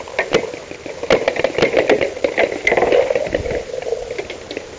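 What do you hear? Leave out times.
Paintball markers firing across the field: many sharp, irregular pops, some in quick bursts, over a steady rushing noise.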